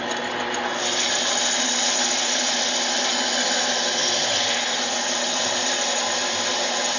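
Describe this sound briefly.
Harbor Freight mini lathe running with a steady motor hum.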